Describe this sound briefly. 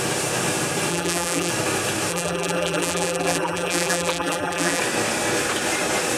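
Stir-frying in a wok over a gas burner: a metal ladle scraping and clinking against the wok while vegetables sizzle, over the steady rush of the burner flame.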